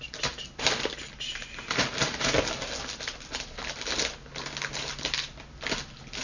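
Plastic snack wrappers and tissue paper crinkling and rustling as a hand rummages through a snack box, in irregular crackles and clicks.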